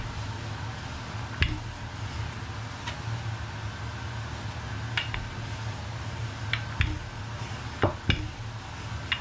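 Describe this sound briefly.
Wooden rolling pin rolling out shortcrust pastry on a worktop, with scattered knocks and clicks as the pin is set down and worked over the dough. A steady low hum runs underneath.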